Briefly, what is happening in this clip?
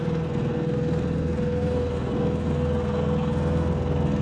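Outboard motor running at a steady speed, driving an aluminum jon boat across a lake, with a constant hum and a steady whine.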